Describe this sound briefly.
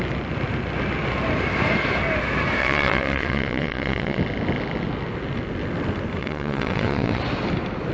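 Wind buffeting the microphone over the steady engine and road noise of a moving motorcycle.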